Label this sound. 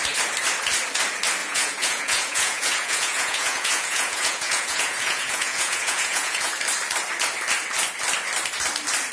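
applause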